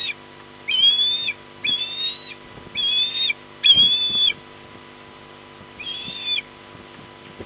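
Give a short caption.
Osprey giving a series of short whistled call notes, about ten of them, each arching slightly in pitch.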